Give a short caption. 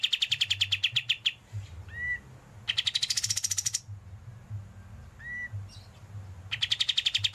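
Kapas tembak songbird singing in repeated bursts of fast, rattling chatter.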